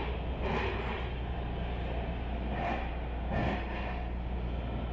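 MARTA rail car running, heard from inside the cabin: a steady rumble with a low motor hum. It is broken by two pairs of short clattering knocks, the first pair near the start and the second about three seconds in, typical of the wheels crossing rail joints.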